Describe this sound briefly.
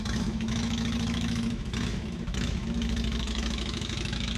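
Motor engine running steadily and loudly nearby.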